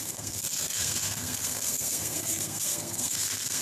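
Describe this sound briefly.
Dry, gritty brown dirt crumbling in the hand and trickling through the fingers onto loose soil: a continuous gritty crackle made of many small sharp crunches.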